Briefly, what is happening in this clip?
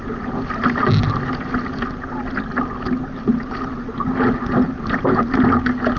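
Ocean ski (surfski) paddled through choppy sea: water rushing along the hull, with frequent irregular sharp slaps and splashes of the hull and paddle blades on the chop.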